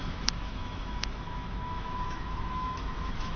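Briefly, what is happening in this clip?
Inside a moving city bus: steady low rumble of the drivetrain and tyres on the road.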